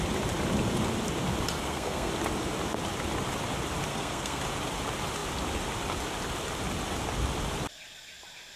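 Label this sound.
rain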